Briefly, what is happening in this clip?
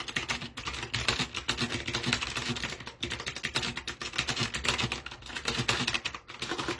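STOGA mechanical keyboard keys clicking under fast touch-typing: a few scattered key presses.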